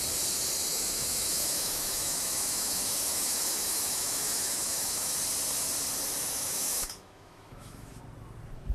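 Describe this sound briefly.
High-pressure washer jet spraying through a 40-degree fan nozzle onto wet pavement.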